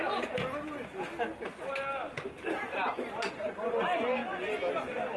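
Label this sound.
voices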